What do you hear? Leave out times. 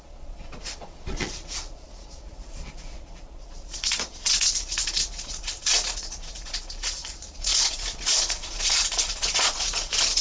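Trading-card pack wrapper being crinkled and torn open by hand.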